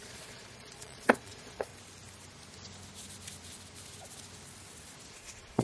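Hand-polishing a steel punch with a cloth: quiet handling and rubbing, with three sharp clicks of the metal, two close together about a second in and one near the end.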